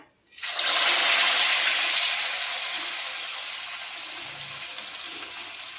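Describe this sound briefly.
A batter-coated potato bonda dropped into hot oil: after a short knock.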